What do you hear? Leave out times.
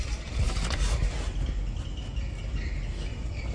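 A sheet of paper being handled and laid down on a desk surface.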